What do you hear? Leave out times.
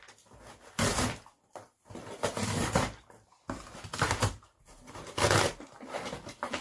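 A dog tearing and chewing a cardboard box and the paper packed inside it, in irregular bursts of ripping and crunching with short pauses.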